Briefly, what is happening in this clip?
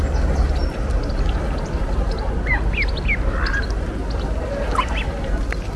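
Waterfowl calling.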